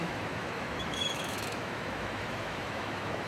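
Steady, even outdoor background noise, with a faint short high chirp about half a second in.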